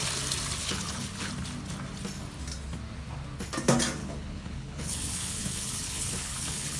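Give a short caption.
Water running and splashing into a stainless-steel sink as washed chili peppers drain in a plastic colander.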